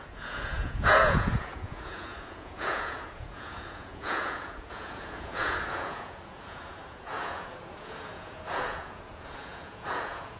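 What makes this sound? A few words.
breathing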